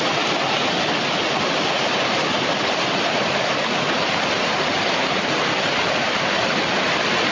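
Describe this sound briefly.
Rushing water of a shallow, rocky river running over stones: a steady, loud rush.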